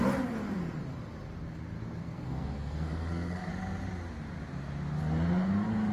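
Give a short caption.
Supercar engines driving past one after another.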